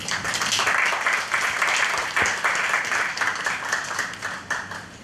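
Audience applauding: dense clapping that begins right away, is loudest about a second in, then thins out and dies away near the end.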